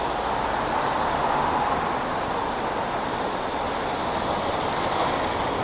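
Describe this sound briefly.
City street traffic noise.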